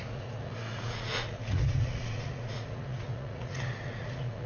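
Trading cards being handled and slid through the fingers, with soft clicks and rustles of card stock, over a steady low hum. A brief low thump comes about two seconds in.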